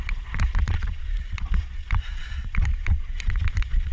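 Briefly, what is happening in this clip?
Handlebar-mounted action camera rattling loudly in its mount as a mountain bike descends a dirt trail: a dense, continuous clatter of clicks over a low rumble of tyres and wind on the microphone.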